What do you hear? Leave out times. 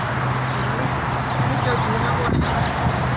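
Outdoor garden ambience.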